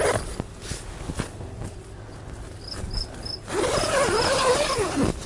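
Crickets chirping in short, high, evenly repeated pulses from about halfway in. Over them, the tent's nylon door is handled and pulled open, and the rustle of the fabric and zipper is loudest near the end.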